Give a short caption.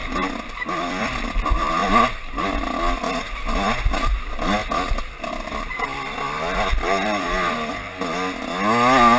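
Dirt bike engine under race riding, revving up and dropping back again and again as the rider accelerates, shifts and brakes along a rough trail.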